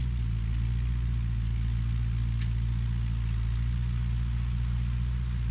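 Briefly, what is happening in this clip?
Ford 8N tractor's four-cylinder flathead engine running steadily at an even speed.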